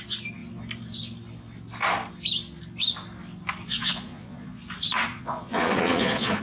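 Baby macaques giving short, high squeaks and chirps again and again, with a loud burst of noise lasting about a second near the end.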